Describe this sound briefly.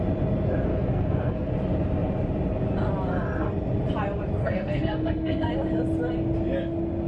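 Steady running noise inside a moving electric commuter rail car, heard from a passenger seat.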